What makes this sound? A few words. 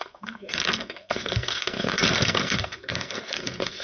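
wrapping paper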